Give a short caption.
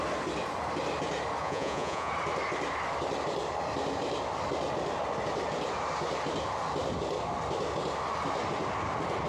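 Indian Railways ICF passenger coaches running past at speed, their wheels rattling and clacking over the rail joints.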